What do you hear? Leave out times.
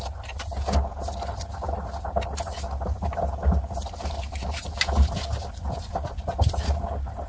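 Soft, irregular small clicks and rustles from a dog's paw being handled, over a steady low hum with a faint high tone.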